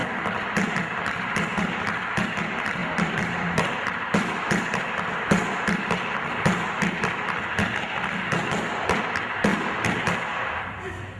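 Tap dancing in boots on a small square board: quick, irregular clicks of heels and toes, several a second, over a steady hiss that fades out near the end.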